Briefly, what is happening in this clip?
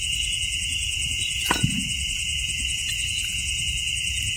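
A steady chorus of crickets and other night insects trilling without a break, with a few faint knocks now and then.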